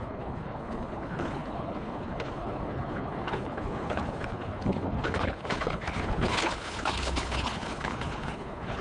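Mountain bike ridden fast over a dirt trail, with steady wind and tyre noise on a bike-mounted camera. Midway comes a run of hard knocks, clatters and a low thump as the bike jolts over rough ground, then the steady rolling noise goes on.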